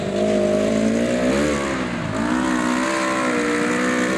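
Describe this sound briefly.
1992 Honda CBR600 inline-four motorcycle engine in a home-built buggy, running loud and revving up and dropping back over and over. The exhaust is loud from a header pipe leak where a nut is missing.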